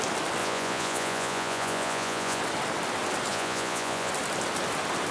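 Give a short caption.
Steady light rain falling: an even, unchanging hiss with many small, crisp drop ticks scattered through it.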